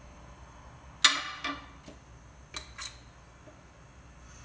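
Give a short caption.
Metal spoon and glass oil bottle clinking and knocking against a nonstick frying pan and hob as olive oil is spooned into the pan.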